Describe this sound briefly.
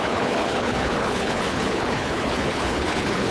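Steady, echoing wash of water noise in an indoor swimming pool hall: swimmers' front-crawl strokes splashing and churning the water, blended into an even reverberant hiss.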